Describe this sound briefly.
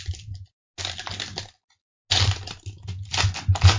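Foil wrapper of a Pokémon Vivid Voltage booster pack crinkling and tearing as it is pulled open by hand, in three stretches of crackling with short gaps between.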